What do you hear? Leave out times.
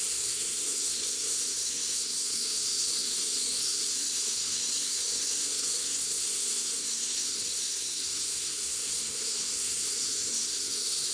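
Compressed air hissing steadily through a gravity-feed spray gun as it sprays clear coat onto a car roof.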